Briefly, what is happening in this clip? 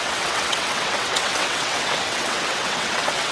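Light rain falling steadily: an even soft hiss with scattered single drops ticking on surfaces.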